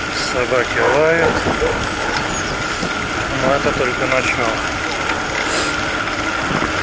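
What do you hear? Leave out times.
Steady wind and road noise from riding a bicycle along an asphalt road.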